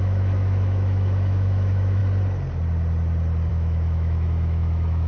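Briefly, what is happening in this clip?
Narrowboat's diesel engine running at steady cruising revs, a loud, even low drone.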